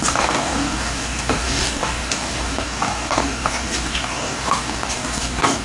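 A spoon clicking and scraping against a small bowl, with soft eating and slurping sounds close to the microphone, scattered irregular ticks over a faint hiss, and a sharper click about five seconds in.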